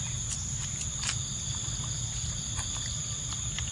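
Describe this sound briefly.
Forest ambience with a steady high insect buzz over a low steady rumble, and scattered small clicks and smacks of a macaque biting and chewing a ripe mango.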